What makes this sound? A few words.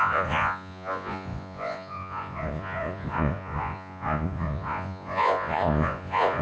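dog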